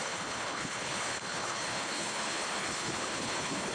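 500-size radio-controlled helicopter in flight, giving a steady buzzing drone with thin, high, steady tones over it. A single sharp click about one and a half seconds in.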